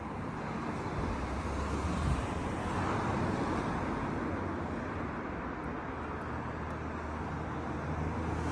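Road traffic on a city street: cars driving past with tyre and engine noise, swelling about one and a half to two and a half seconds in and again near the end.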